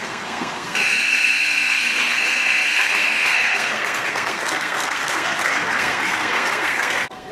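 Ice rink scoreboard horn sounding at the end of the period as the game clock runs out. It gives one long, steady blare of about six seconds, starting about half a second in and cutting off suddenly just before the end.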